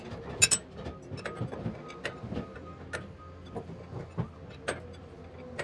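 Steel winding bars clinking and clicking in the winding cone of a garage door torsion spring as the spring is wound up by hand under tension. The sharp metal clicks are irregular, several a second, and the loudest comes about half a second in.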